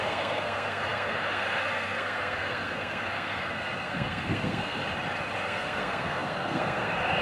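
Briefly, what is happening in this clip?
A 620 hp John Deere 9620RX four-track tractor's engine runs hard under load, pulling a Great Plains turbo chisel plow whose shanks run 16 to 18 inches deep.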